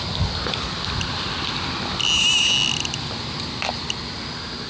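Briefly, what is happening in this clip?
Handheld RF bug detector beeping.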